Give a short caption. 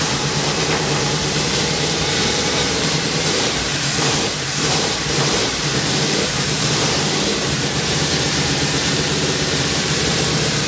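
Ford FE V8 engine of a 1973 Ford F100 running at idle with a steady, even sound, while the carburetor is being adjusted.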